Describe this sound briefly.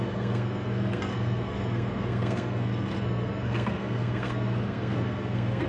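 Steady low hum of a rolled-ice-cream machine's cold plate, its refrigeration unit running, with a metal spatula scraping and ticking against the frozen steel plate a handful of times as it smooths the sheet of Nutella ice cream.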